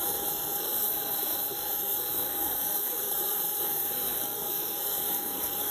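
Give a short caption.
Boeing 777-200's jet engines running at taxi power, a steady even rush with a constant whine and a thin high-pitched tone over it.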